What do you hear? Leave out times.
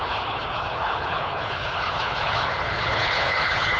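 Airbus A320 jet engines on final approach as the airliner passes close by.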